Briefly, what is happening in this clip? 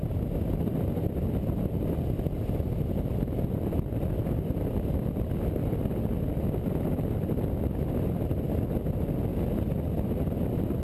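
Motorcycle cruising at steady road speed, heard from a camera mounted on the bike: wind rushing over the microphone, mixed with engine and tyre noise, a steady low rumble without change.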